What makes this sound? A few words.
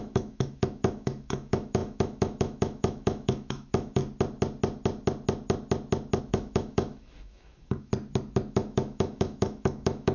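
hammer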